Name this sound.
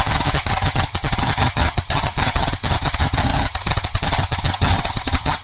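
firework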